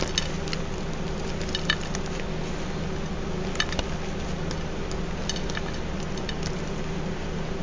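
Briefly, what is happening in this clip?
Hands squeezing and crumbling powdery reformed gym chalk chunks, giving scattered small crunches and crackles. A steady low background hum runs underneath and is the loudest part.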